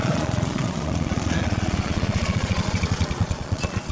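A small engine running, a rapid low beat that slows toward the end, with a short high squeak near the end.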